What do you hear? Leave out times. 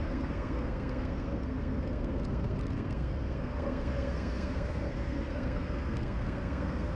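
Continuous loud wind and road rumble on an action camera moving along a bike path, with traffic noise and a steady hum throughout.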